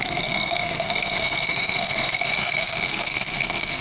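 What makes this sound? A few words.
Bunsen burner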